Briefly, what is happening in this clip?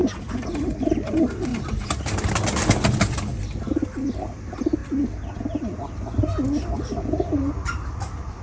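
Domestic pigeons cooing, a low rolling warble repeated over and over.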